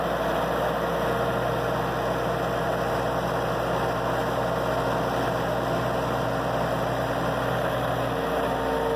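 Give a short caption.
Bobcat 753 skid-steer loader's diesel engine running steadily, with a steady whine coming in and dropping out several times as the hydraulics work the loader arms and bucket.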